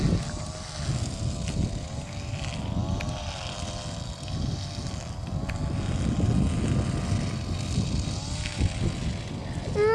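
A steady engine drone whose pitch wavers up and down about once a second, over a low rumble of wind on the microphone.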